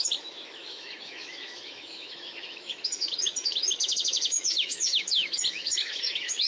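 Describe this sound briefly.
Songbirds singing.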